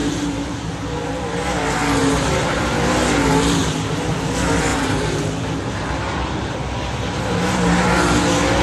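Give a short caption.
Dirt late model race cars' V8 engines running at moderate, wavering revs. The sound swells and eases as the cars circle the dirt oval.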